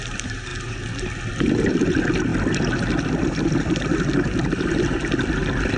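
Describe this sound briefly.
A scuba diver's regulator breathing, heard underwater.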